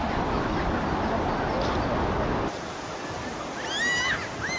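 River water flowing: a steady rushing noise that drops a little in level about two and a half seconds in. Near the end come two short high calls that rise and fall.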